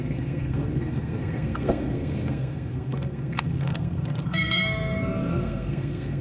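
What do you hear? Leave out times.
Roadside street background: a motor vehicle engine hums steadily.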